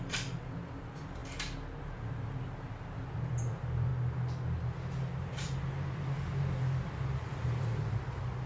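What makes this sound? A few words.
steel bowl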